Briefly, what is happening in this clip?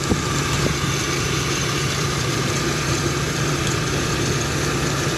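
Car engine idling, heard up close in the open engine bay while the alternator charges under the added load of the lights.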